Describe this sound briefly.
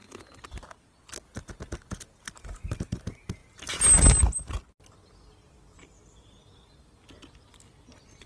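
Birds pecking at seed on a feeder, irregular sharp taps on wood and plastic.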